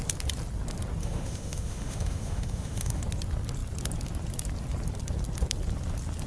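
Steady low wind-like rumble with irregular sharp crackling clicks scattered through it.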